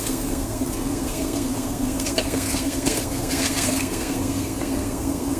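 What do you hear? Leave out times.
Water at a rolling boil in a stainless steel pot, bubbling steadily.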